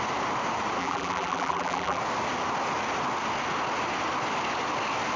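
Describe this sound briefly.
N700-series Shinkansen bullet train passing through a station at high speed.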